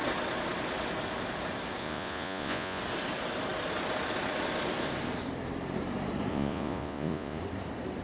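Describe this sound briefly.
Bus-station traffic.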